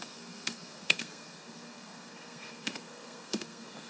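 Computer keyboard keystrokes: a few separate key presses, some in quick pairs, with pauses of up to a couple of seconds between them, as a short entry is typed into a web form.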